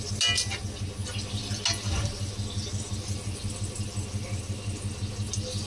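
A metal spatula knocks twice against an aluminium kadai, the first knock ringing briefly, over a faint steady sizzle of whole spices frying in mustard oil.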